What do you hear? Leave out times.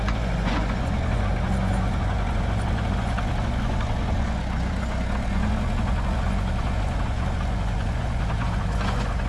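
Small crawler bulldozer's diesel engine running steadily under load while pushing and levelling earth, its pitch dipping and recovering a few times as the load changes, with occasional sharp clanks.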